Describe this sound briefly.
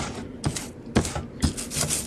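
Rubber brayer rolled back and forth through block-printing ink on a metal bench hook, a tacky crackling hiss on each pass.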